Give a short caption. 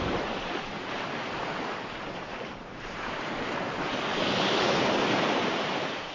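Sea waves breaking and washing up onto the shore.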